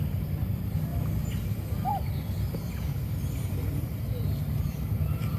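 Steady low outdoor background rumble, with one short chirp that rises and falls a little over one and a half seconds in.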